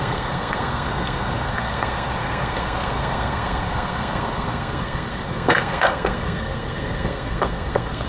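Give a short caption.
Steady outdoor background noise with scattered sharp clinks of steel trays and wire racks as marinated pork ribs are handled.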